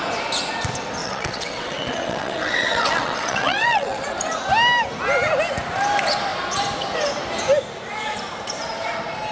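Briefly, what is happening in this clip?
Live basketball game sounds: a basketball bouncing and knocking on the court amid players' and onlookers' shouts, with a few short squeaks.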